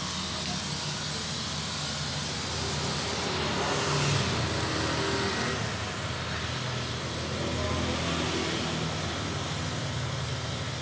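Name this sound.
machine hum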